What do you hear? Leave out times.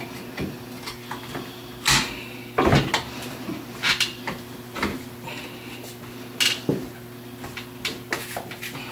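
Scattered clicks and knocks from hands working at the handlebar of a folding wheeled walker.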